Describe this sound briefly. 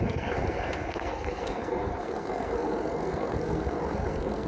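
Bicycle riding along a trail: a steady rolling rumble from the tyres with uneven wind buffeting on the microphone.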